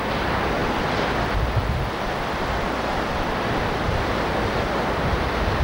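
Steady, loud rushing of wind and surf, with uneven low gusts of wind buffeting the camcorder microphone.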